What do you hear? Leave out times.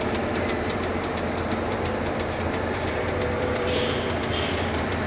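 Vehicle engine running steadily, heard from inside the cabin as a constant low hum.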